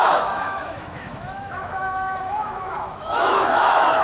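Stadium crowd shouting, rising in two loud surges, one just after the start and one near the end, as a goalmouth chance develops, with single voices calling out in between.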